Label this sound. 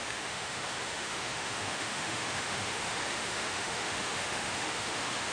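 rain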